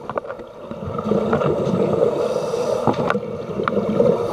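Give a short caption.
Muffled underwater sound from a camera in a waterproof housing beneath a swimming pool's surface: a steady low rumble with the gurgling of scuba divers' exhaled bubbles, and a few sharp clicks.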